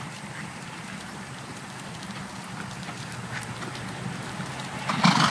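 Thoroughbred horse trotting on a sand arena, its soft hoofbeats growing louder as it comes closer. Near the end there is a short, loud rush of noise.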